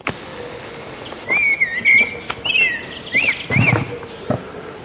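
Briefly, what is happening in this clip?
Small birds chirping over outdoor ambience.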